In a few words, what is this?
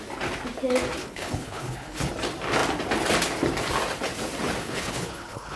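gift wrap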